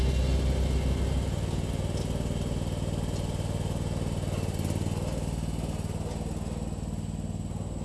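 John Deere garden tractor's engine running steadily as the tractor drives away, the sound slowly fading.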